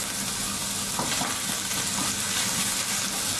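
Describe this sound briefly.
Sliced onions and pork sizzling steadily in a frying pan.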